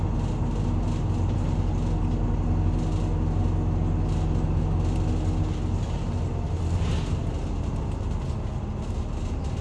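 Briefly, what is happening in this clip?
Interior running sound of a Hino Rainbow medium-size city bus: steady diesel engine and drivetrain rumble, the engine note stepping up and down several times. A few short knocks or rattles from the body come through.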